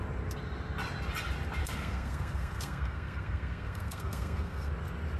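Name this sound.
ambient rumble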